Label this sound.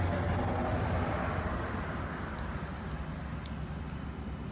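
motor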